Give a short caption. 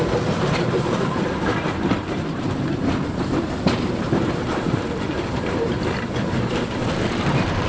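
1891 Baldwin steam tram running along its tracks with a steady running noise.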